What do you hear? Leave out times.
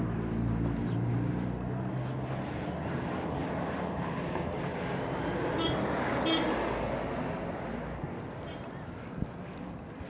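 Street traffic.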